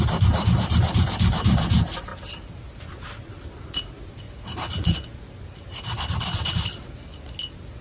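A small steel shotgun extractor rubbed back and forth on a dry India sharpening stone: a quick run of short strokes for about two seconds, then pauses broken by a few light clicks and more brief rubbing. The extractor is being stoned down on its sides because it is still a little snug in the bolt.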